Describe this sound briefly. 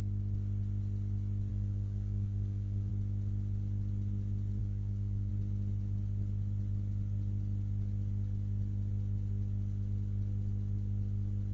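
Steady low electrical hum, one unchanging tone with a few fainter overtones and nothing else rising above it.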